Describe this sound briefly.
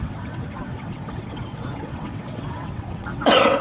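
A person coughing.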